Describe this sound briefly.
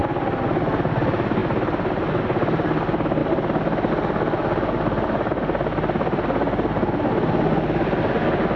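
A UH-60J search-and-rescue helicopter's rotors and twin turboshaft engines running at a steady, even level.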